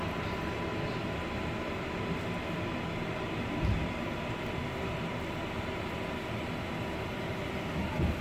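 Inside an R142A subway car running on the line: a steady rumble with a faint steady high tone over it, and a few low thumps, one about halfway and several near the end.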